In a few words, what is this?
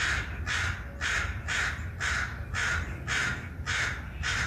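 bird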